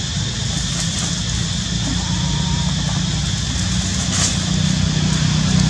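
A steady low rumble like a motor running, with a steady high-pitched hum above it and one brief sharp rustle or tap about four and a half seconds in.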